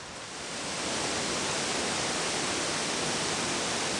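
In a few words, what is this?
waterfall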